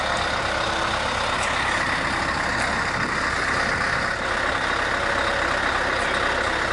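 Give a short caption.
Scania 164 truck's V8 diesel engine idling steadily with a deep, even rumble.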